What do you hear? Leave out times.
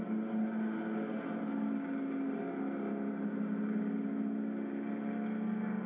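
Several small stock-car race engines running together, their steady overlapping tones shifting slightly in pitch as the pack laps the oval.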